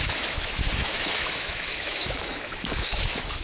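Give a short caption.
Wind buffeting the microphone and small waves lapping on the shore, with scattered clicks and rattles from a spinning reel being cranked to bring in a hooked fish.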